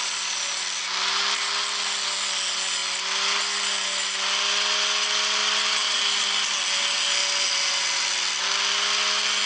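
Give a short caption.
Electric grinder running continuously against galvanized steel, grinding the zinc coating off a harrow part so it can be welded and cutting one side down. The motor's pitch dips and recovers slightly as the wheel is pressed into the metal, under a steady high hiss.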